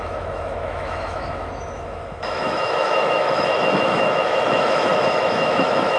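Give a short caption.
Diesel freight train led by Illinois Central locomotive 1035 running past with a string of tank cars: steady engine and wheel-on-rail noise.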